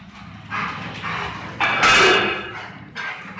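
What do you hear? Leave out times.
Young Rottweiler barking repeatedly at a stranger at the gate: territorial warning barks, meant to scare off an arriving delivery man.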